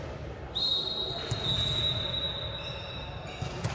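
Volleyball impacts echoing in a gymnasium hall, with a sharp hit about three and a half seconds in as the ball is tossed and served. A high, steady tone starts suddenly about half a second in and holds for about three seconds.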